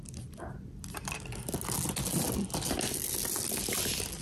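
Crinkling rustle of packaging while a tagged necklace is handled, with one sharp click about three seconds in.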